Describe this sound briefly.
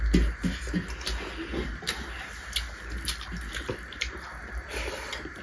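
Mukbang eating sounds: fingers mixing rice and curry on metal plates, with chewing and wet mouth clicks. They come as irregular soft clicks over a faint steady hiss.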